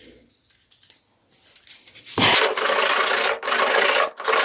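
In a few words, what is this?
hand sanding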